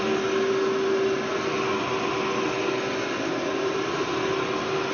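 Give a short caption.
Workhorse vacuum cleaner running steadily with its brush roll spinning as it is pushed over carpet: a constant rush of air with a steady motor hum.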